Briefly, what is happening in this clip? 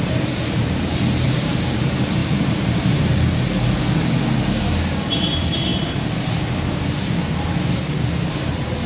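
A steady low rumble with a faint constant hum, unchanging throughout, with a few faint ticks.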